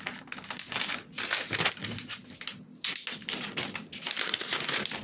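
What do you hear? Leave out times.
Crinkling of a thin, shiny plastic cellophane sheet being handled and folded in a journal, in irregular bursts with short pauses.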